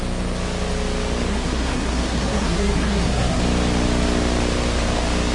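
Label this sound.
loader engine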